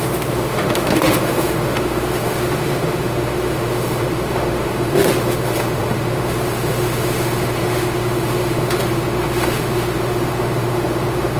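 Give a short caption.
Hands working an HP OfficeJet mobile printer as it is switched on.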